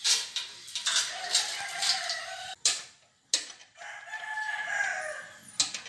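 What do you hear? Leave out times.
A ratchet wrench clicking and knocking as a bolt in a loader transmission case cover is turned.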